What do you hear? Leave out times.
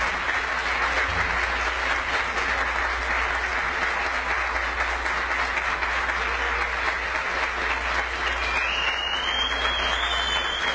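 Audience and band applauding steadily after a live drum solo.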